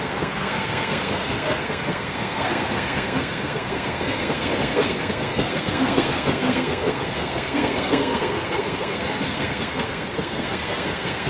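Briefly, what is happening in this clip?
Coal hopper cars of a freight train rolling past: a steady noise of steel wheels on rail, with clicking as the wheels cross rail joints.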